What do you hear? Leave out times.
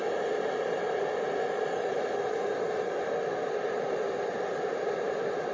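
CFR class 477 electric locomotive standing with its cooling blowers running, a loud, steady whine.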